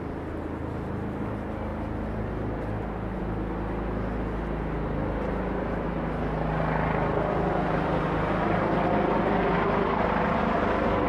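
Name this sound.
engine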